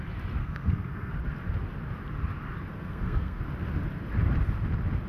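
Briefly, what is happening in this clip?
Gusty wind buffeting the camera microphone, a rough low rumble that swells and eases in gusts.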